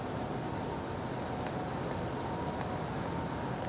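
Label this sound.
cricket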